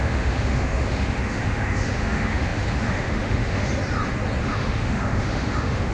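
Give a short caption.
Steady low hum of a city at night.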